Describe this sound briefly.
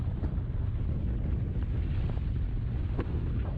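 Wind buffeting the microphone of a handheld action camera at about 50 mph on a snowboard: a loud, steady rumble with rushing hiss above it.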